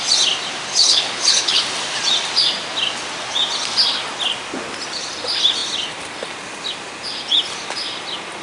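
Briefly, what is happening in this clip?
Small birds chirping.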